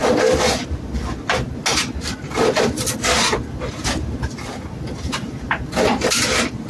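Knife slicing a green bell pepper over a plate: a string of faint, short, crisp cuts and scrapes at an uneven pace.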